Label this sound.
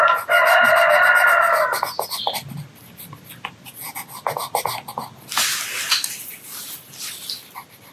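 rooster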